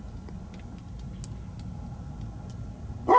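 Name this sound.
dog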